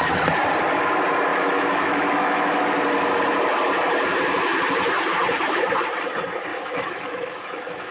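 Engine of a 2012 truck running just after a cold start, having sat overnight without being started. Steady and fairly loud, easing down somewhat in level about five and a half seconds in.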